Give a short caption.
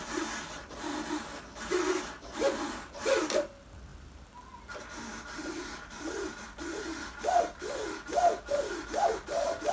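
Small RC servos whirring in short repeated bursts as the transmitter sticks drive the airplane's control surfaces back and forth, a test that the servos work. Each burst rises a little in pitch.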